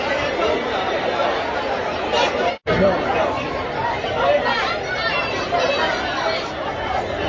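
Spectators chatting, a steady babble of overlapping voices with no single clear speaker. The sound cuts out abruptly for a split second a little past the middle.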